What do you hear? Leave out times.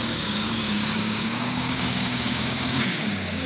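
Superstock pulling tractor's engine running flat out down the track under load, with a loud high whistle over the engine note that rises late in the run.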